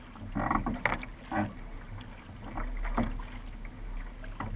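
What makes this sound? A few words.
kayak paddle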